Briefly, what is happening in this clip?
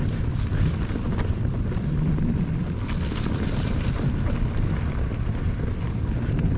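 Mountain bike rolling down a leaf-covered dirt trail: knobby tyre noise and crunching leaves, with a low hum that swells and fades as the speed changes and scattered short rattles over bumps. Wind buffets the microphone throughout.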